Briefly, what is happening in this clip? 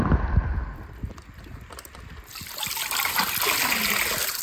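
A pool skimmer net on a pole moving through swimming-pool water.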